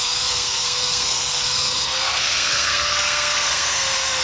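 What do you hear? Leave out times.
Small angle grinder with a sanding disc running steadily, sanding scuffed paint off an excavator's rear counterweight.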